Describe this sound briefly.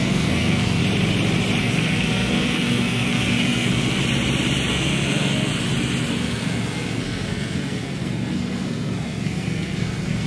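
Cub Cadet XT2 QR106 riding lawn mower's Kawasaki 726 cc V-twin petrol engine running steadily under way, slowly fading as the mower drives off across the lawn.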